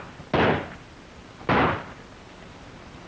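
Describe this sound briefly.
Gunshots in a movie shootout: about six separate sharp reports at uneven intervals, each with a short tail.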